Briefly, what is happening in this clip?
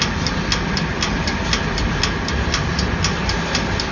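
Countertop rotisserie oven running, with a low steady hum and a fast, even mechanical ticking throughout.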